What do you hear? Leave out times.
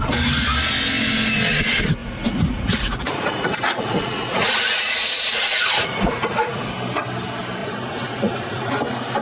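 DeWalt mitre saw cutting through wood.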